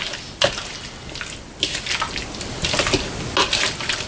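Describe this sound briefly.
A spoon stirring dressed potato chunks in a mixing bowl: wet squishing and scraping, with scattered clicks of the spoon against the bowl.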